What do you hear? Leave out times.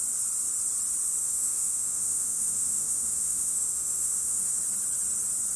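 A roost of insectivorous bats in a cave: a very constant, dense mass of high-pitched calls and fluttering wings.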